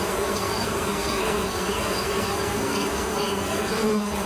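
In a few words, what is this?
insects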